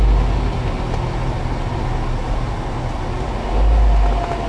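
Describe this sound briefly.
Car interior road noise and low engine rumble while driving, as picked up by a dashcam microphone.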